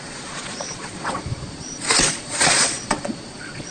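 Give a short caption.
Two lit fireworks thrown into water: a fizzing hiss as one burns with a crack in it.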